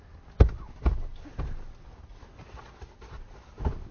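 A few irregular thuds of children bouncing and shifting their weight on a foam mattress laid over a cardboard bed frame, the loudest about half a second in and another near the end.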